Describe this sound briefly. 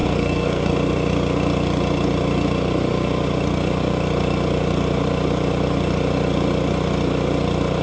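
Small gasoline engine of a portable bandsaw sawmill running steadily at an even speed.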